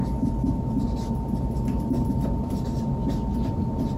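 Dry-erase marker writing on a whiteboard: a run of short, faint strokes as a word is written out.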